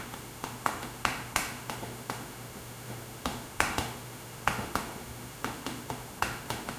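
Chalk tapping and scratching on a chalkboard as a word is written: a quick, irregular run of faint clicks.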